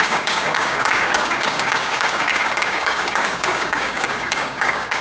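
Audience applauding, with single sharp claps standing out at a steady pace of about three a second. The claps thin out toward the end.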